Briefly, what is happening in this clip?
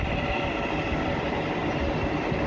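TCDD E 23000 Başkentray electric multiple unit running past on the tracks: a steady low rumble with several high whining tones held over it.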